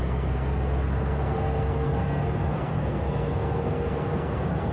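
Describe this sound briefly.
A moving car's engine and tyre noise, a steady drone with a hum that rises slowly in pitch.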